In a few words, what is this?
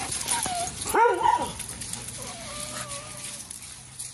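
dog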